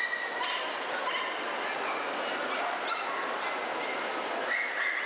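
Dogs whining and crying out with high, drawn-out calls, once shortly after the start and again near the end, over the steady chatter of a crowded show hall.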